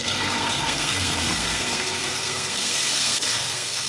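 Raw chicken breasts sizzling in hot oil in a cast-iron skillet as they are laid in to sear: a steady hiss that starts suddenly.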